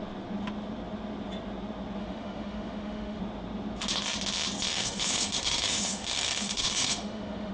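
MIG welder arc crackling and sputtering in one run of about three seconds, starting about halfway in, as it fills a small hole in thin engine sheet metal with the welder turned way down. A steady low hum runs underneath.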